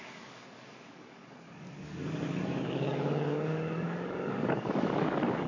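Mercedes-AMG C63 Coupé's 6.2-litre V8 pulling away hard under acceleration, its exhaust note climbing steadily in pitch. For the last second or so it turns louder and rougher, then cuts off suddenly.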